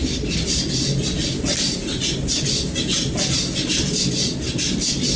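Bedding rustling and bare feet pattering on a mattress as a child dances on a bed, with brief faint high squeaks.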